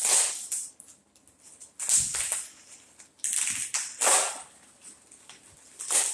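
Packing material being handled during an unboxing, rustling and crinkling in four short bursts, the last one sharp and brief.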